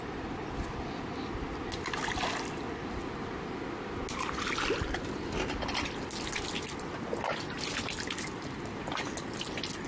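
Small water splashes and drips as handfuls of bran groundbait are tossed into the lake, scattered irregular plops over a steady low background.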